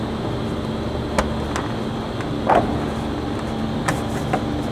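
A handful of light, scattered clicks and taps of plastic trim being handled: a push-in retaining clip and the plastic fender liner being fitted back into place, the loudest click about halfway through. A faint steady hum runs underneath.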